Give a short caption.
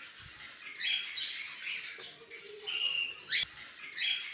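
Caged finches chirping.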